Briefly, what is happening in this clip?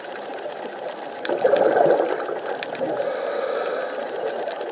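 Scuba diver's regulator breathing, heard through an underwater camera housing.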